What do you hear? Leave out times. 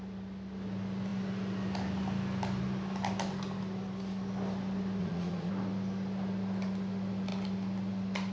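LG MH7049C microwave oven running and heating, a steady low hum, working normally again.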